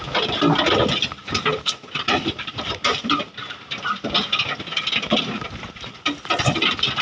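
Piglets moving about on a pickup truck's steel bed: irregular hoof taps and scuffs on the metal, with a few short animal noises.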